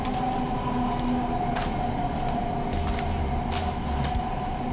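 Passenger train running, heard from inside the carriage: a steady drone with a held whine and low rumble, and scattered sharp clicks.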